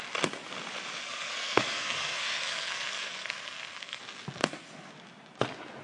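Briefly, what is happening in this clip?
Aerial firework shells bursting: about half a dozen sharp bangs at uneven intervals.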